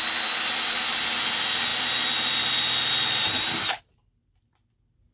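Cordless drill running at full speed, its bit cutting through the steel wall of an ammo box, with a steady high whine over a hiss of cutting noise. It stops abruptly about four seconds in.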